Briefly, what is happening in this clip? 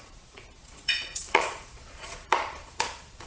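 A Phillips screwdriver and small plastic push screws clicking and clinking as they are worked loose and handled. Faint ticks come first.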